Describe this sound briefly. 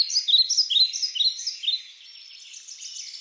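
Songbirds singing.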